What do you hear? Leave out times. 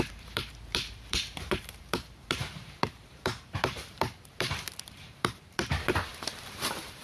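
Machete chopping a wooden branch.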